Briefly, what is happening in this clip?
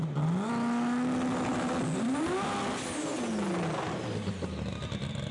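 Turbocharged front-wheel-drive drag car engine running loud.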